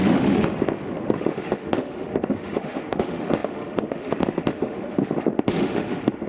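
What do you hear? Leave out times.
Aerial fireworks display: continuous rapid crackling of many small star shells.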